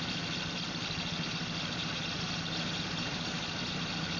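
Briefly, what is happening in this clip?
Yamaha Cygnus-X 125 cc single-cylinder scooter engine idling through a full-titanium Windjammers exhaust.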